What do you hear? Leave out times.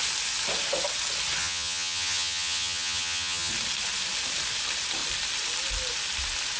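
Bottle-gourd skin strips, broccoli and peas sizzling steadily as they fry in oil in a pan. A spatula scrapes and knocks in the pan now and then as the vegetables are stirred.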